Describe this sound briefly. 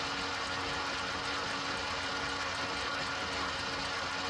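enMotion automatic paper towel dispenser's motor running continuously: a steady whir holding several even tones over a hiss, with no change in speed or level.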